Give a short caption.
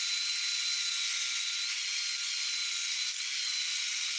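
Angle grinder with a flap disc grinding down the steel rotor of a washing-machine motor as it turns in a drill press: a steady, high-pitched hiss with a faint motor whine, unbroken throughout.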